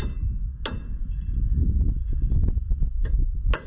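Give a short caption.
Steel hitch pins and the solid steel ball assembly of an adjustable ball mount clinking and knocking against the drop shank as the pins are forced into tight holes thick with powder coat.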